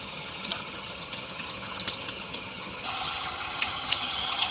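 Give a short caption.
Water splashing and dripping as hands swish and lift celery leaves and herbs in a plastic basin of water.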